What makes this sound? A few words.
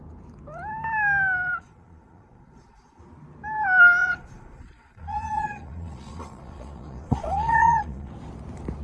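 cat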